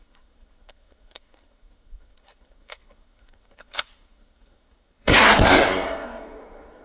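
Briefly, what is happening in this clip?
1941 Tula SVT-40 semi-automatic rifle in 7.62x54R firing.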